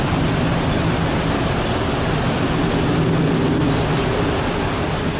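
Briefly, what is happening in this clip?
Outdoor ambience of crickets chirping steadily, a constant high insect drone, over a low wavering rumble.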